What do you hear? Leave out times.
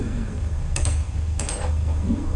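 Computer mouse button clicking about a dozen times at an uneven pace, each click picking a letter on an on-screen keyboard. The clicks are faint, over a low steady hum.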